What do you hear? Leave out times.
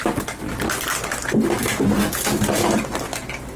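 Hard plastic clicking and rattling: a Zuru 5 Surprise Mini Brands capsule being handled and the tiny plastic miniatures knocking together and set down on a table, in a quick run of small clicks.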